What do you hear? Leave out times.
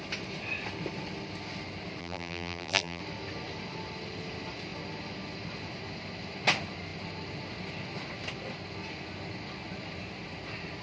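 Steady drone inside a parked airliner's cabin.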